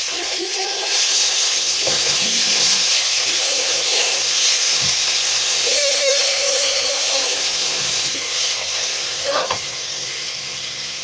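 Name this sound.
frying rice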